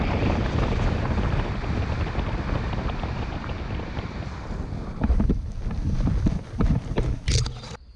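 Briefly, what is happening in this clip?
Airflow rushing over the camera microphone during a paraglider flight, loud and gusty.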